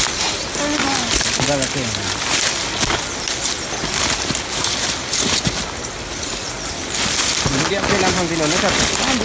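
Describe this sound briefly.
Dry brush and grass rustling, with scattered snapping twigs and footfalls, as several people scramble up a steep overgrown slope hauling a person.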